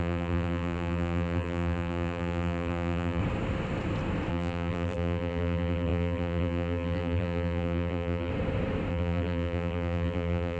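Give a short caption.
Steady jet engine and airflow noise inside an airliner cabin, heard beside the underwing turbofan, with a constant droning hum.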